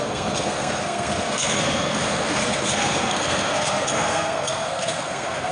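A basketball being dribbled on a hardwood court, with sneakers squeaking briefly a few times, over the steady noise of an arena crowd.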